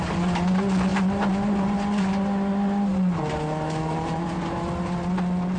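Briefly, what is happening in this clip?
Rally car engine at high revs, heard from inside the cabin on a gravel stage.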